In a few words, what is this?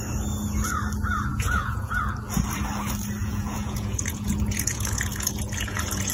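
birth fluid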